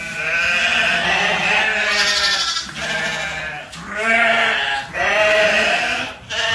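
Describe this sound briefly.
A flock of sheep and lambs bleating, many wavering calls overlapping almost without pause.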